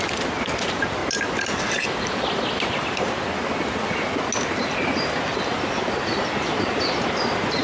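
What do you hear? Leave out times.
Light clinks of a small metal spoon against glass spice jars while spices are sprinkled.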